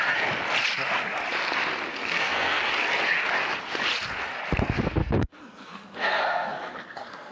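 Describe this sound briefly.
Rough scraping and rustling as a camera and clothing rub and slide over ice, with scattered knocks.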